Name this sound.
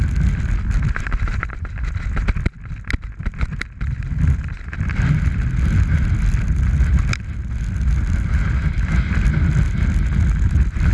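wind noise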